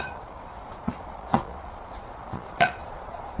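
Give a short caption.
A ball being hit back and forth with the bottom of a saucepan in a slow rally.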